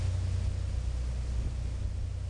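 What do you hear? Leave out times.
Catalina Flyer ferry's engines running steadily under way as it leaves the dock: a loud, even low drone, with the rushing of the churning wake over it.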